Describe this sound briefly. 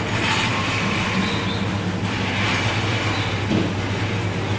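Steady supermarket background noise: a constant low hum under an even rushing din, with faint brief sounds now and then.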